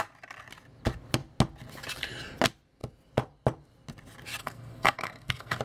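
Trading cards being handled and set down on a desk: a string of sharp taps and clicks at uneven intervals, with short papery rustles as cards slide against each other.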